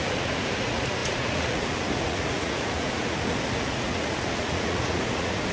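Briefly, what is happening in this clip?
Steady rush of river water, with a few faint crackles of palm fronds handled while weaving a mat.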